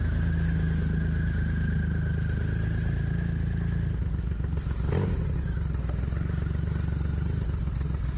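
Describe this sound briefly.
Triumph motorcycle with sidecar running steadily.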